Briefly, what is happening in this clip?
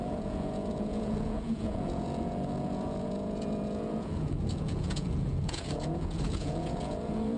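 Opel Manta rally car's engine heard from inside the car at full stage pace, its pitch climbing under hard acceleration and dropping at each gear change and under braking, over and over.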